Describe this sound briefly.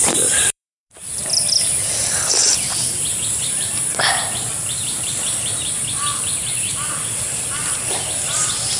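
Rural outdoor ambience.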